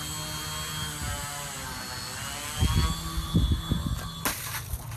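Small RC plane's electric motor and propeller whining, holding pitch, then dipping and rising again as the throttle is worked, with a few low thumps. About four and a half seconds in there is one sharp impact and the motor whine stops.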